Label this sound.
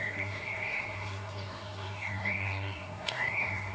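crossing barrier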